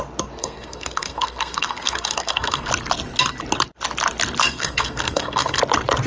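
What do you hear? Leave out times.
Eggs with chopped onion, tomato and spices being beaten in a glass bowl, a fast run of clinks.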